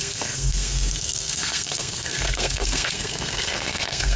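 Wooden pestle pounding red chilies in a coconut-shell bowl: a dull thud about every two seconds, three in all, with small clicks and crackles between the strokes.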